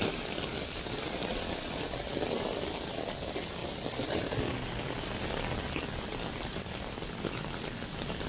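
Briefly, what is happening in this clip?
Rain coming down steadily, an even hiss of falling drops.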